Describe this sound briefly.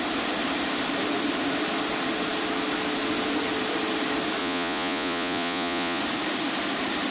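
Geiss thermoforming machine at work.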